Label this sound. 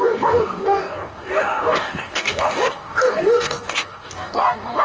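dog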